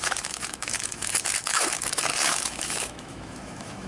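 Foil wrapper of a trading-card pack crinkling and crackling as it is handled and torn open, a dense run of small crackles that grows loudest in its second half and then stops.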